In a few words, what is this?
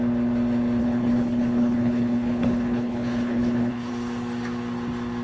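hum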